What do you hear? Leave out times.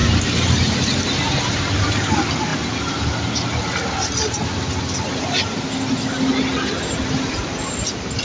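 Street traffic: car engines running as vehicles pass close by, a steady low hum and road noise, with people's voices faint in the background.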